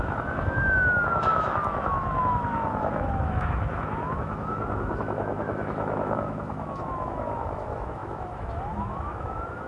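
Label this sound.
siren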